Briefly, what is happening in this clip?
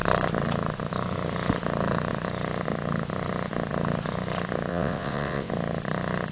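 Domestic cat purring steadily right at the microphone as it nuzzles the camera.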